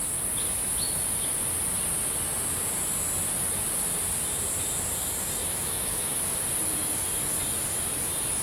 桃米里, 埔里鎮, Taiwan - In the woods
Bird sounds, In the woods, Cicadas sound
Zoom H2n MS+XY
Puli Township, Nantou County, Taiwan, 7 June